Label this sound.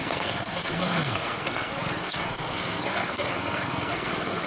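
insects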